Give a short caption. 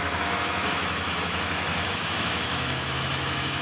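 John Deere 4020 tractor's six-cylinder engine working hard under full load as it pulls a weight-transfer sled.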